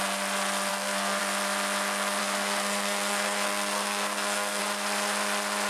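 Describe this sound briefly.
Suzuki GSX-R600's inline-four engine running at a steady cruise, a constant buzzing drone under wind and road noise.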